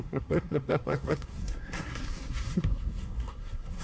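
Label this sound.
voice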